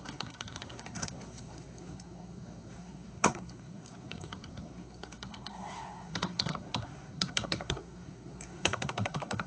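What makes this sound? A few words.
keyboard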